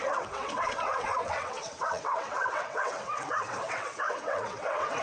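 A pack of dogs barking and yipping at once in many short overlapping barks: the dogs are excited.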